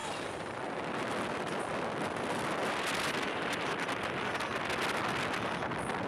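Wind buffeting a phone microphone in the open back of a moving vehicle, a loud steady rush with road noise underneath.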